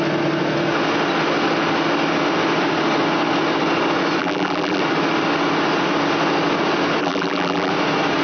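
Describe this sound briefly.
Metre-gauge diesel locomotive's engine running steadily while hauling, heard from the cab, with a constant humming drone.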